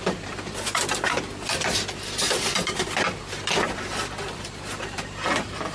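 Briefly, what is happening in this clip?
Thin bamboo strips clicking, rustling and scraping against each other as they are bent and woven by hand into a round hen coop. The sound comes in irregular clusters.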